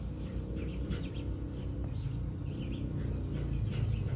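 Small birds chirping in short, repeated calls over a steady low background rumble that grows a little louder near the end.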